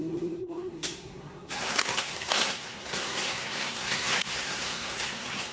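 Brown paper bag crinkling and rustling as it is handled and opened, a dense crackle with many quick crisp strokes starting about one and a half seconds in.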